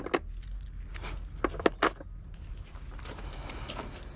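Hand tools clinking and knocking on metal while parts are pulled from a car: a quick run of sharp clanks in the first two seconds, then lighter scattered clicks.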